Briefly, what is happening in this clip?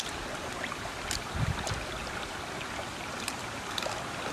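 Shallow stream trickling over rocks.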